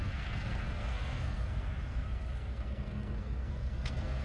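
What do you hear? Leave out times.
Wind buffeting the microphone: a loud, continuous low rumble.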